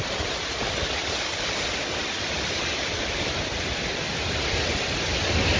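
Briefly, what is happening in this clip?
Ocean surf washing against the foot of sea cliffs as a steady rushing, with gusty wind buffeting the microphone as an uneven low rumble.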